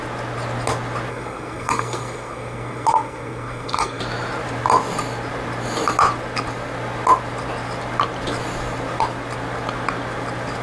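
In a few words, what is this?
brush parts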